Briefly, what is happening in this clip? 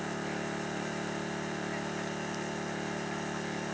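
Engine-driven hydraulic power unit running steadily to power a rescue tool as it closes on a steel pipe.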